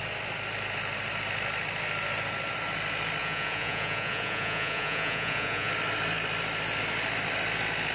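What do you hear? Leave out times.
Massey Ferguson tractor's diesel engine running steadily while hitched to a trolley piled with sacks.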